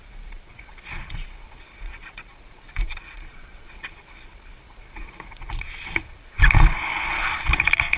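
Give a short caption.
Action camera being handled.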